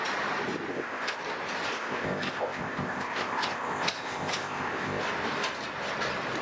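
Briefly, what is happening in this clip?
Track-laying machine running as it creeps along laying concrete sleepers and steel rail: a steady, loud mechanical running noise with frequent metallic clanks and clicks throughout.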